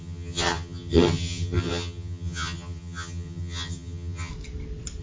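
A person biting into and chewing a crisp Paqui One Chip Challenge tortilla chip: a string of crunches, the loudest in the first two seconds, then fainter ones as the chewing goes on.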